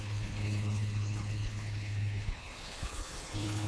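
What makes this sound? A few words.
hair clipper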